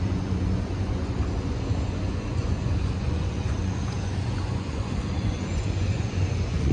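Steady street traffic noise, with vehicle engines running close by and a low, even rumble.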